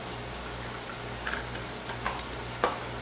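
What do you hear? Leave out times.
Metal muffin tin and balls being nudged about by a dog's nose: scattered clinks and knocks.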